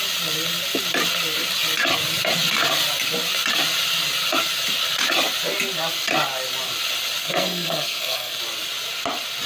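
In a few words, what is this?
spatula stirring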